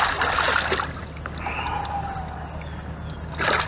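A bass dropped back into the water, landing with a loud splash that fades over about a second. A second, quieter splash comes near the end.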